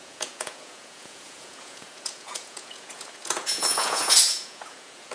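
Small hand-tool and screw handling on a wooden table: a few light clicks, then a brief louder clatter with a thin metallic ring about three and a half seconds in, as the removed screws and the mini screwdriver are set aside.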